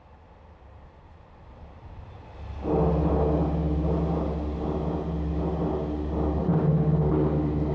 中華路五段375巷, Xiangshan Dist., Hsinchu City - In the channel below the track
In the channel below the track, Water flow sound, The train passes by, Zoom H2n MS+XY
30 August 2017, ~13:00